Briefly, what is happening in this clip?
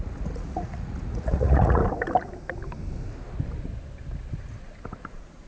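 Water and a swimmer's movement heard underwater through a GoPro's waterproof housing: a steady muffled low rumble.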